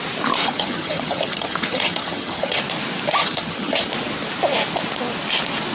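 A small furry animal making a string of short, sharp mouth noises (clicks and brief squeaks) at irregular intervals.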